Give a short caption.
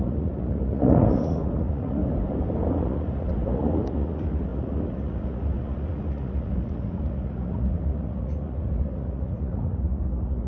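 Steady rumble of wind and distant traffic.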